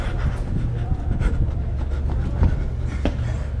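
Low rumble of handling noise from a handheld camera carried at a run, with a few sharp knocks.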